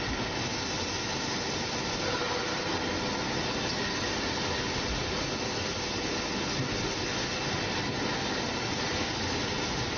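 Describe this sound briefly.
Automatic bottle labeling machine and its conveyor running: a steady, even mechanical noise with a few faint thin whining tones.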